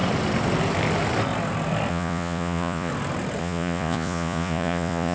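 Engines of off-road 4x4 vehicles running close by, a steady low drone. The sound changes abruptly about one and a half seconds in.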